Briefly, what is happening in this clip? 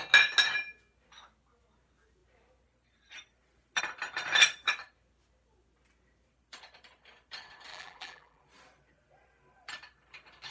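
Metal clinking and rattling in irregular bursts, with a few short clicks first and longer rattling clusters later.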